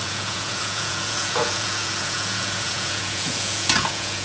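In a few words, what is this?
stir-frying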